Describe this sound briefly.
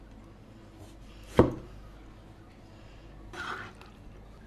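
A cleaver knocking against a plastic cutting board while slicing coconut snail meat: a few sharp knocks.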